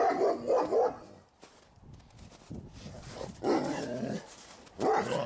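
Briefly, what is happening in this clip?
Large shepherd-type guard dog barking in rough, excited play with a rag.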